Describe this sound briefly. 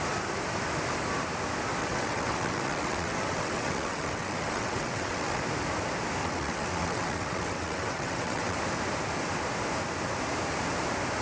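The Arno in high spring flow pouring over the Pescaia di Santa Rosa, a low sloping river weir: a loud, steady, unbroken rush of falling water.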